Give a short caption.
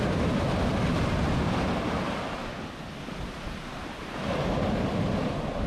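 Ocean surf breaking and washing up a black sand beach.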